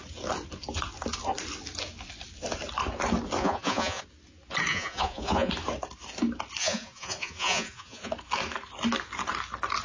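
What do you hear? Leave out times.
Golden retriever crunching and chewing food from a plate, picked up close by a small microphone beside the plate.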